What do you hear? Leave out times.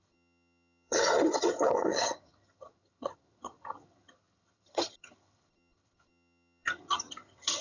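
Mouth sounds of a person eating spicy papaya salad.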